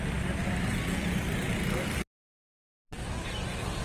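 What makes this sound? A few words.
street traffic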